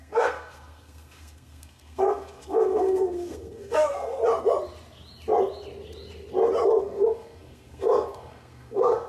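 A dog barking repeatedly: single barks and short runs of two or three, coming every second or so.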